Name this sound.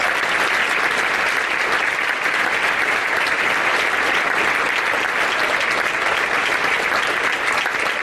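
audience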